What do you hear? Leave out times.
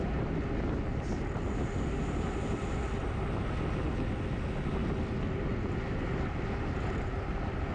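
Steady wind rushing over the microphone of a bike-mounted action camera on a road bike descending at speed, with a faint steady hum underneath.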